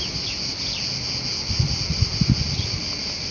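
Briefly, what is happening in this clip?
Cicadas singing in a steady high-pitched chorus.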